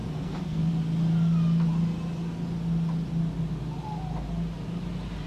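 Low, steady engine-like hum that swells about a second in and then eases back, with a few faint short gliding tones over it.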